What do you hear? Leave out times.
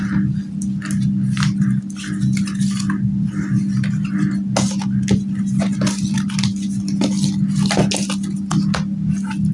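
Sheets of printed cardstock being shuffled, slid and set down on a desk: scattered rustles and sharp taps.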